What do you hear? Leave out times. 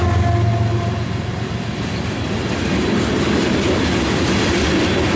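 Train passing close by.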